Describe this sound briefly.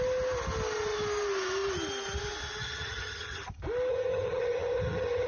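Huina RC excavator's small electric motors whining as the boom, arm and turntable move. The whine starts and stops over and over, often sliding down in pitch as a movement ends, and grows louder in a few stretches.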